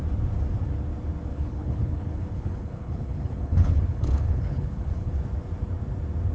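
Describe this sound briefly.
Running noise of an Osaka Metro Nanko Port Town Line rubber-tyred automated guideway train, heard from inside the cab as a steady low rumble.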